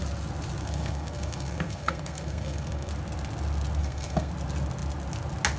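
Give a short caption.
Rice frying in a pan, stirred and turned with a wooden spatula: a steady sizzle with scattered clicks and scrapes of the spatula against the pan, over a low hum.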